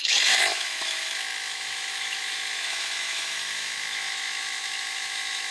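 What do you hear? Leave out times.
Embroidery machine starting the final stitch of the design.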